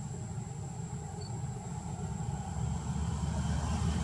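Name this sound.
motor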